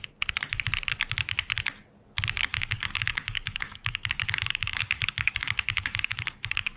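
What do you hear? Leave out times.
Fast, continuous typing on a Haven65 mechanical keyboard with lubed Moyu x XCJZ Snow Grape linear switches, an aluminium plate, no foam and GMK keycaps, with a few brief pauses.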